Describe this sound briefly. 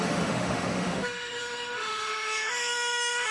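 A heavy fire rescue truck's engine running as it pulls away.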